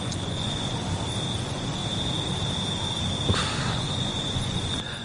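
Crickets trilling in one steady high-pitched chirr over a soft background hiss of night ambience, with a brief soft rustle a little past halfway; the whole bed drops quieter near the end.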